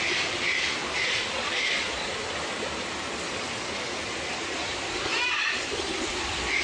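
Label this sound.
stream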